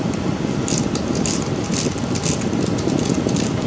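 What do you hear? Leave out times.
Quick, irregular light metallic clicks and scrapes of a rake pick worked in and out of a knob lock's wafer cylinder under tension, testing it for pick resistance.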